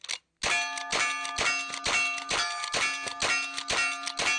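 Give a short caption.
Uberti 1866 Yellowboy lever-action rifle, loaded with smokeless .44-40 ammunition, fired in a rapid string, two quick clicks from the action coming first.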